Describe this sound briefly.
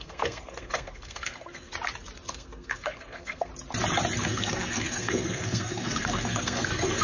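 Water splashing and sloshing in a sink basin while a small puppy is washed by hand.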